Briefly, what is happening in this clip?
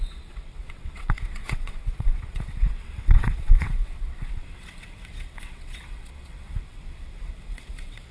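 Scattered knocks, clicks and rustles of gear handling and movement through tall grass, carrying an airsoft gun, over a low wind rumble on a helmet camera. The knocks are irregular.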